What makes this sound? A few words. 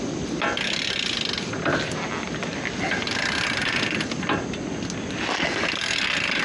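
ratchet wrench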